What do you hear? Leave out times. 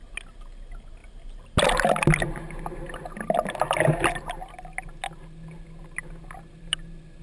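Boat and water noise with scattered faint knocks.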